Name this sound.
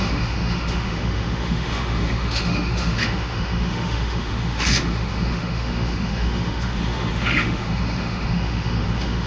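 budgerigar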